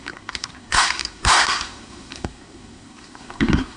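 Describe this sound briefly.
Plastic upper shell of a DJI Mavic Pro drone being pressed onto its body and snapping into its clips.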